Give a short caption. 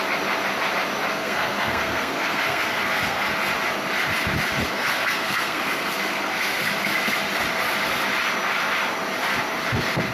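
phs Airstream Vitesse hand dryer running steadily: a loud rush of air with a steady motor whine, as hands are held and moved in its airflow.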